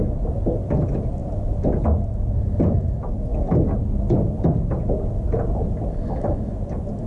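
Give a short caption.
Wind buffeting the microphone: a continuous low rumble with irregular gusty flares.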